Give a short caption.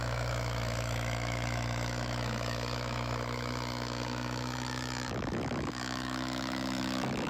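Sonalika DI 35 tractor's diesel engine working hard under heavy load as it drags a sandbag-weighted harrow through ploughed soil, its pitch sagging slowly under the strain.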